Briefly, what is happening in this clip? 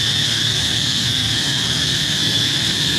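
Steady chorus of insects in the forest: a continuous high-pitched buzzing drone that never lets up.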